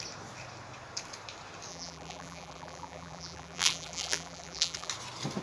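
Pleated paper cupcake liners crinkling and rustling as they are handled and pulled apart, with a cluster of sharper crackles from about three and a half seconds in.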